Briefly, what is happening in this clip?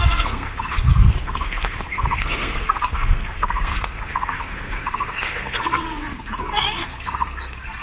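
Black Bengal goats bleating now and then as the herd walks along.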